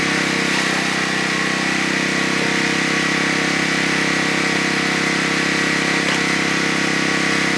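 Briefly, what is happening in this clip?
An engine running steadily at a constant speed.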